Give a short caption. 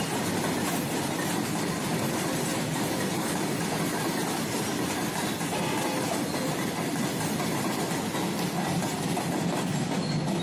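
Freight train of covered goods wagons passing through a station without stopping.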